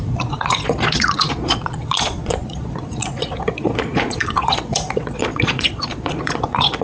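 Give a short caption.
Thick, sticky honey jelly squeezed out through the neck of a plastic bottle: a dense run of wet clicks and crackles as the bottle is pressed.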